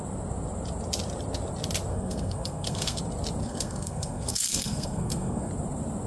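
Tent parts and stuff sacks being handled while unpacked: scattered small clicks and light rustling, with one brief, louder rustle or scrape about four seconds in.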